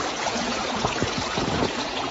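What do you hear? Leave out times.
Small open stream trickling and gurgling, a steady water noise.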